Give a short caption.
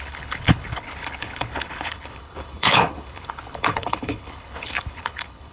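Metal parts and hand tools clinking, tapping and scraping against a small moped engine during reassembly: a screwdriver on the ignition points and magneto coils, and the spark plug and cylinder head cover being handled and fitted. Loose clinks come in clusters, with a few single sharp knocks.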